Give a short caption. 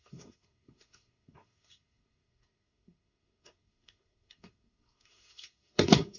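Rotary cutter cutting through quilt layers along a paper scallop template on a cutting mat, with scattered small clicks and rustling of paper and fabric.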